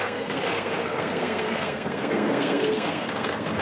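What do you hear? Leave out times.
Caterpillar hydraulic excavator working demolition debris: its diesel engine runs steadily while splintered wood and rubble crash and clatter as the bucket dumps into a trailer and scoops from the pile.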